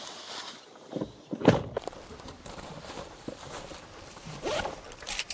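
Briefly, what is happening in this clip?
Fabric of chest waders rustling as they are pulled up and strapped on.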